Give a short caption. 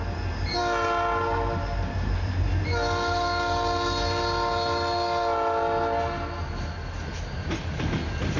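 Norfolk Southern EMD SD40-2 diesel locomotives passing with a steady low engine rumble.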